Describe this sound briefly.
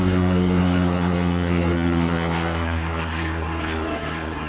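Low-flying aircraft passing by with a fast, rhythmic beating over an engine drone.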